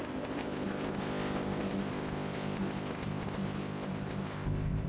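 Rocket engines firing at liftoff: a steady rushing rumble that grows louder over the first second or so and then holds. A low steady hum joins near the end.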